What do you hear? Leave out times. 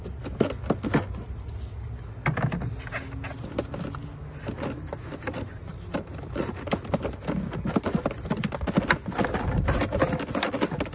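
Scattered clicks, knocks and light scrapes of engine-bay parts being unclipped and moved by hand while the stock intake is taken apart, over a steady low hum.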